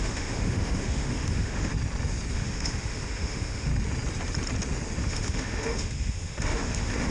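Mountain bike rolling fast down a packed dirt and gravel trail: tyres crunching over grit, with scattered clicks from the bike and wind buffeting the action camera's microphone. About five and a half seconds in, the tyre noise drops away for half a second, as when the wheels leave the ground off a jump, and comes back with a knock on landing.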